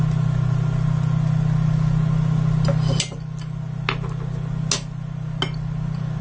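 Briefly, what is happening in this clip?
A steady low hum runs throughout.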